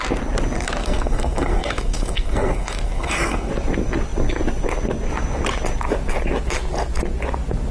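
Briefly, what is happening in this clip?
Close-miked biting and chewing of crumb-topped cream puffs: a steady run of small crackles from the crisp crust.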